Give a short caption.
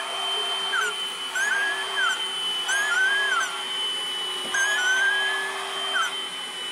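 Vacuum cleaner motor running with a steady high whine.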